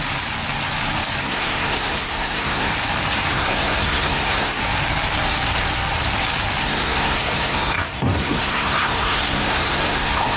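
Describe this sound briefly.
Braising chicken and hairy gourd sizzling and bubbling in a wok after water has been added, with a wooden spatula stirring and knocking against the pan a few times.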